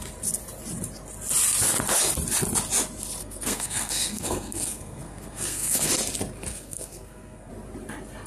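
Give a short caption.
Handling noise from the camera being gripped and repositioned: fingers and skin rubbing close to the microphone in two rustling bursts, with a few sharp clicks.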